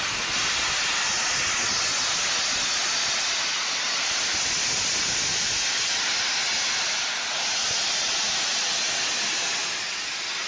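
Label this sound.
steam locomotive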